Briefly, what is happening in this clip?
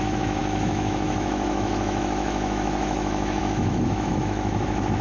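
Fishing boat's engine running steadily at a constant pitch, with a few scattered knocks.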